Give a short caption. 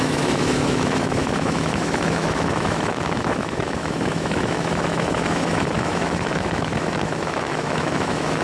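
ATV engine running under way.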